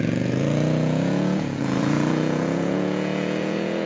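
Motorcycle engine accelerating away, its pitch climbing, dropping at an upshift about one and a half seconds in, then climbing again through the next gear.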